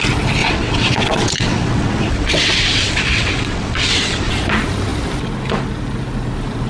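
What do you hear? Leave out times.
Kitchen handling sounds: scattered knocks and clicks of things being picked up and set down.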